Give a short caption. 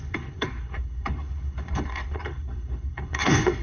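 Plastic clicks and knocks from a BMW 740Li's kidney grille trim as its retaining clips are pressed in and the trim is worked loose from the bumper. The clicks come at irregular intervals.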